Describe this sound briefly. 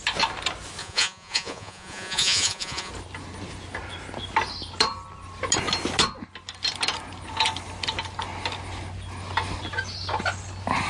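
A ratchet wrench clicking in irregular spurts, with metal clinks and clanks, as a tight nut on a pull sprayer's boom fitting is worked loose.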